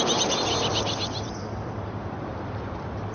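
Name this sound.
birds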